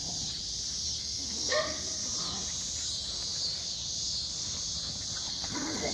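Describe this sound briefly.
A steady high-pitched chorus of evening insects with a regular pulsing rhythm. Over it, border collies bark a few times in short single calls while playing.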